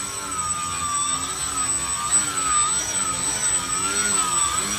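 Small foam 3D RC airplane's electric motor and propeller buzzing in a hover, its pitch rising and falling every second or so as the throttle is worked to hold the plane nose-up.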